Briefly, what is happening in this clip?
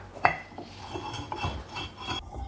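Rusty steel gears from an old lifting jack knocked and set down on a wooden workbench by hand.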